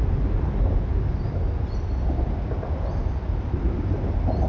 Soundscapes > Urban
under bridge loop
A loop of the soundscape ambiance under a large freeway overpass. Looped using REAPER.
bridge, car, disembodied, loop, overpass, traffic, truck